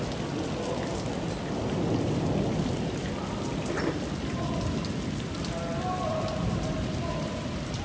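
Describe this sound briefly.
Steady heavy rain pouring down on hard ground.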